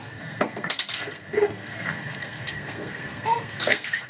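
Bathwater splashing and sloshing in an infant bathtub, with a steady watery hiss under many small irregular splashes.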